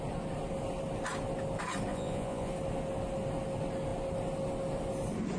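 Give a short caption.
YDM-4 meter-gauge diesel-electric locomotive running steadily, a constant whine over its engine rumble.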